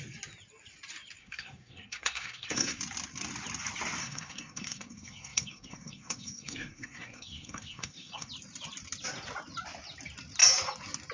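Fire of dry palm leaves and sticks crackling in a clay mud stove (chulha) as it catches, with chickens clucking in the background. Two sharp metal clanks from steel pots being handled, the second near the end.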